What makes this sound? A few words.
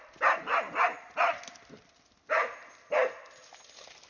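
dog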